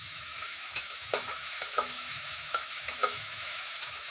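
Onions and ginger-garlic paste sizzling in hot oil in a wok, stirred with a metal spatula that clinks and scrapes against the pan about six times.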